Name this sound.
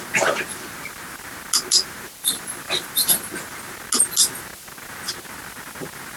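mouse click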